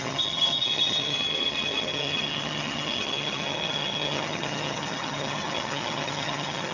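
Belt-driven double-piston air compressor with a 1 hp single-phase Godrej electric motor running steadily, pumping up its tank. A thin high whine rides over it from about half a second in until about four seconds in.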